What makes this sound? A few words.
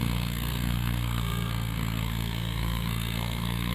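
vehicle engine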